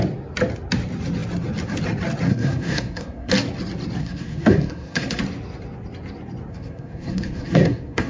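A steel burnisher rubbed back and forth along the bevelled edge of a thin copper etching plate, smoothing it: a steady rubbing with several sharp clicks, the loudest about four and a half seconds in.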